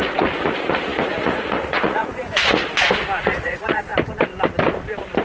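Heavy gunfire: many sharp shots overlapping in quick, irregular succession, with voices mixed in among them.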